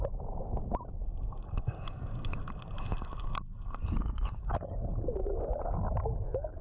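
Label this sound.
underwater noise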